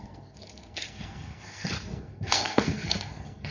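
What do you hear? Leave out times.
Small plastic packet crinkling and tearing as it is pulled open by hand.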